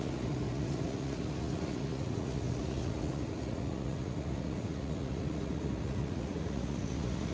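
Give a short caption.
Motorhome's engine and road noise heard from inside the cab while driving: a steady low drone with a few engine tones.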